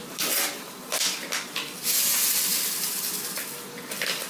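Paper sachet of vanilla sugar rustling and crackling as it is opened and emptied over a glass bowl of grated apple: a few short crackles and clicks, and a steady hiss for about a second and a half in the middle.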